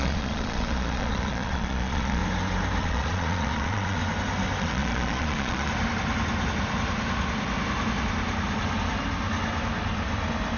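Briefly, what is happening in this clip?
The heavy diesel engines of a CAT log loader and a Kenworth T800 logging truck run steadily while logs are grappled off the truck.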